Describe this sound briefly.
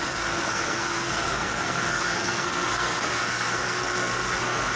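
Motorcycle cruising at steady speed: a steady engine drone mixed with wind and road noise.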